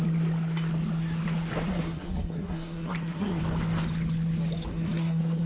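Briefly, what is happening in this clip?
Boat engine running with a steady low hum, with scattered short clicks and knocks over it.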